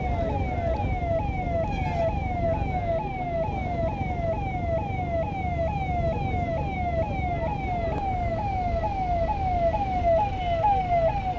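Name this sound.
siren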